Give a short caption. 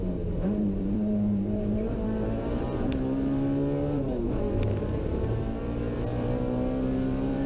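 Naturally aspirated Honda B18C four-cylinder, stroked to 1943 cc with road race cams and a custom header, pulling hard on track, heard from inside the stripped cabin. Its pitch climbs and drops sharply several times with the gear changes and braking.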